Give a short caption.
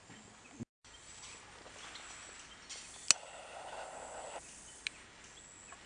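Scattered sharp clicks and knocks, about half a dozen, over a soft background hiss.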